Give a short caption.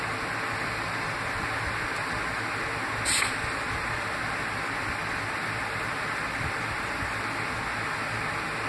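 Steady hiss of background noise.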